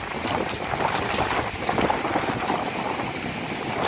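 Wind buffeting the microphone over the wash of small waves breaking on a sandy shore.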